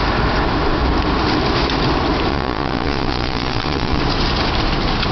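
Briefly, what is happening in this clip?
Steady hiss with scattered soft ticks and rustles as red fox cubs scuffle and play in dry grass.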